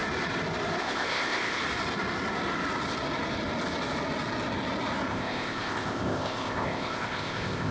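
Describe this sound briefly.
Jet noise from an F-35B fighter hovering on jet thrust with its lift fan, loud and steady, with faint high tones running through it.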